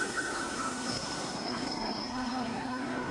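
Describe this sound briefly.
New York City Subway train arriving and braking along a curved platform. Steady rumble and clatter of wheels on rail.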